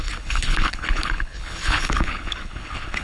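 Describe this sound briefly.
Crampon points and an ice axe scraping, clicking and crunching on rock and snow as a climber scrambles up a winter ridge, with wind rumbling on the microphone.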